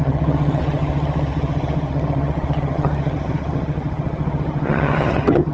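Single-cylinder KTM Duke motorcycle engine idling with an even, steady pulse. A sharp clunk comes about five and a half seconds in, after which the idle sounds fainter.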